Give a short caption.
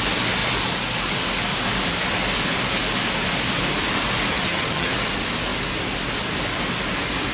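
Model trains running around a layout: a steady rushing hiss of small wheels on track and tiny motors.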